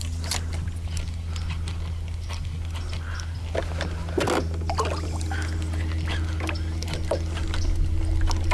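Baitcasting reel being cranked to retrieve a lure, with scattered small clicks and handling knocks and one louder knock about halfway through, over a steady low hum.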